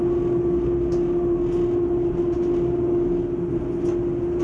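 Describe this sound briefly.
PESA ATR 220 diesel railcar running along the line, heard from its driver's cab: a steady drone with one strong unchanging whine over it and occasional faint clicks.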